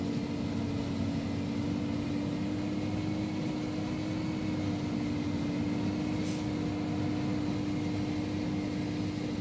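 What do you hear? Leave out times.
Versatile RSM 1403 self-propelled forage harvester working under load, its engine and chopper running with a steady, even drone as it cuts standing green crop and blows it into a trailer, a tractor running alongside.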